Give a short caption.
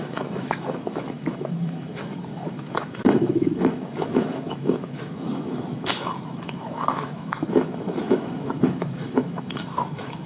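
A person biting and chewing dry white chalk pieces: irregular crisp crunches with quieter chewing between them.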